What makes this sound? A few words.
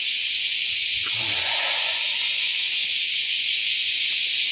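cicada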